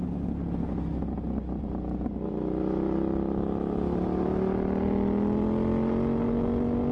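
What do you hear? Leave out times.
KTM 990 Super Duke's V-twin engine running under way.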